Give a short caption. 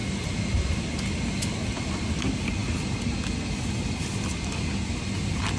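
Steady rumble of an airliner cabin: engine and airflow noise, with a faint steady high whine.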